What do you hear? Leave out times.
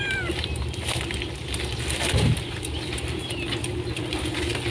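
Newborn kittens nursing and shifting in their bedding: soft rustling and small knocks.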